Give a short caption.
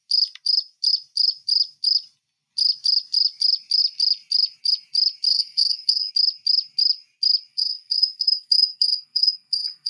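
A cricket chirping as it rubs its wings together.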